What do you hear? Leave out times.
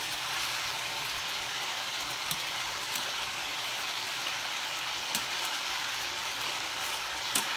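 Beef frying in oil in a stainless steel pan, a steady sizzle, with scattered sharp clicks as metal tongs turn the meat against the pan.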